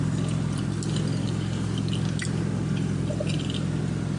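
A person chewing food with the mouth full, with small scattered clicks, over a steady low hum.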